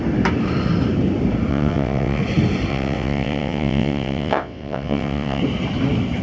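Night thunderstorm noise: a continuous low, fluttering rumble of wind and storm. Sharp clicks come about half a second in, about four and a half seconds in (the loudest) and near the end.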